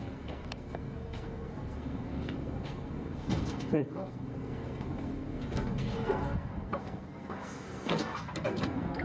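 Indistinct voices talking in a building hallway over a steady low hum, with scattered clicks and knocks. Near the end, an exit door opens onto the outside.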